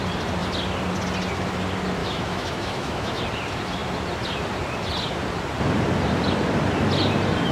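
Outdoor ambience of small birds chirping again and again in short high chirps over a steady background hiss. The background gets louder about five and a half seconds in.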